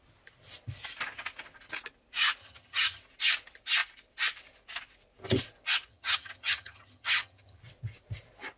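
A hand-made knife blade, ground from an old saw blade, slicing through a sheet of paper: a rapid series of about a dozen short, crisp swishes, roughly two a second, with a few soft low knocks among them. Clean, easy cuts like these are the usual test of a freshly sharpened edge.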